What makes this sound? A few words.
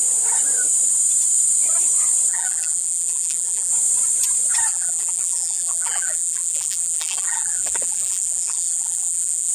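bird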